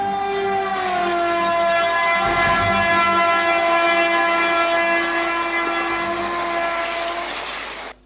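Train horn sounding one long held blast that drops slightly in pitch about half a second in, over the running noise of a train, fading out near the end.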